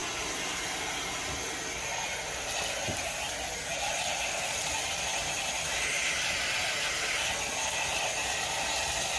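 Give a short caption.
Davis pet washer sprayer with its snap-on foamer attachment spraying shampoo onto a wet dog's coat: a steady hiss of pressurised spray.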